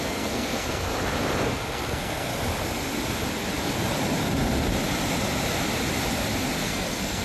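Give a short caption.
Waves breaking on the shore, a steady rushing surf that swells and eases, with strong wind buffeting the microphone.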